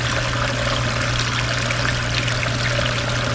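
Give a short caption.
Steady rushing water noise heard under the surface of a koi pond, with a low steady hum beneath it.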